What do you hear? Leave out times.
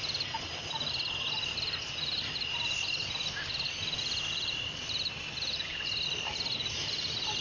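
Insects chirping in steady, evenly spaced pulses, with two rhythms overlapping.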